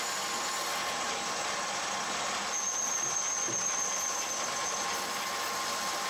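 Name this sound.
metal lathe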